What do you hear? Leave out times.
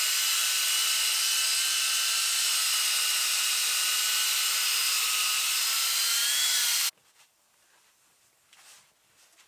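Cordless drill spinning a foam buffing pad against fiberglass.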